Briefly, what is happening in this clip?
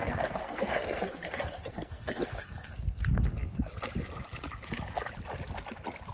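Dogs wading and paddling through shallow seawater, with irregular splashing and sloshing.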